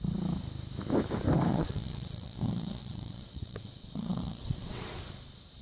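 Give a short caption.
British Shorthair cat purring close to the microphone.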